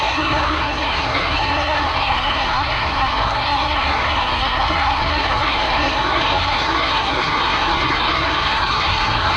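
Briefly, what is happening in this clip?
Small toy boat motor running steadily: a high whine with a lower hum under it and a light hiss.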